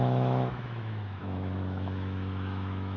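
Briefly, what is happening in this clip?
VW Golf 3 GTI's 115 PS eight-valve four-cylinder engine with its stock exhaust, running at steady revs.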